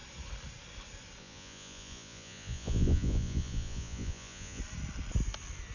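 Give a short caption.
Wind buffeting the microphone in uneven low gusts over a steady high hiss.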